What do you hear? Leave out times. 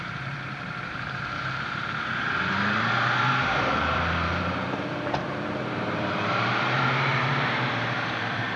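Off-road 4x4's engine revving and pulling under load through snow and mud.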